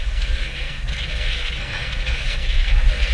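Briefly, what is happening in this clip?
Wind rumbling on the camera's microphone with the scraping hiss of a snowboard sliding over groomed snow on a downhill run.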